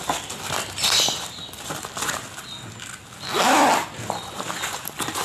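A bag zipper being pulled, with small clicks and rustling as the sling bag is handled, and one brief louder noise about three and a half seconds in.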